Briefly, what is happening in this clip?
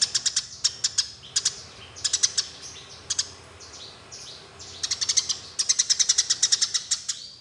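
Eurasian tree sparrow giving its fast, rolling 'fighting' (tarung) chatter.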